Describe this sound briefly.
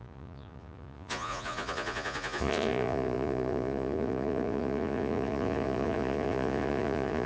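2016 Chevrolet Camaro SS's 6.2-litre V8 being started.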